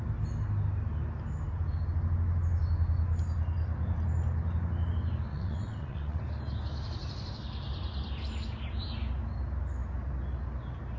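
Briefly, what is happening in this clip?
Songbirds calling.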